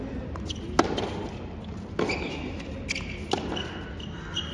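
Tennis rally on a hard court: three sharp pops of rackets striking the ball, about a second and a quarter apart, with quieter ticks of the ball bouncing in between.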